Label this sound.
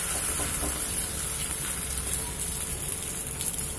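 sizzling griddle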